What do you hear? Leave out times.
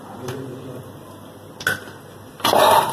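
Steel perforated skimmer clinking and scraping against a steel plate and kadai as fried chicken pieces are tipped off it.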